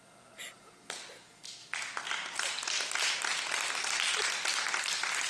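Audience applauding, breaking out suddenly about one and a half seconds in after a few faint knocks, and going on strongly.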